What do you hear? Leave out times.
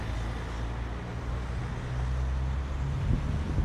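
City street traffic: motor vehicles running and passing.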